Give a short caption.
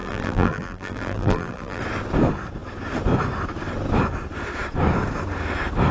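A person breathing hard after heavy exertion.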